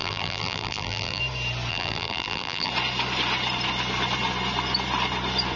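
Komatsu D21P bulldozer's diesel engine running steadily, its note dipping briefly about two seconds in, with light metallic clicks and rattles from the machine.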